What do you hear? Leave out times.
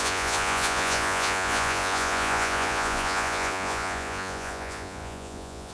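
Audience applauding.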